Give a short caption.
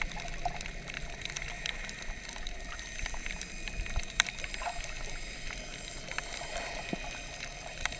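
Underwater sound heard by a submerged camera: a muffled, steady wash of water with scattered sharp clicks.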